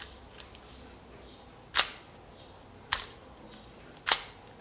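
Four sharp mechanical clicks about a second apart, from a small metal key switch being turned with its key on a homemade battery-powered door lock. A few faint ticks come just before them.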